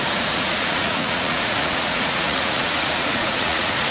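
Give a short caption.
The Pigeon River's waterfall, Minnesota's highest, pouring over its rock ledge in heavy flow: a steady, loud rush of falling water.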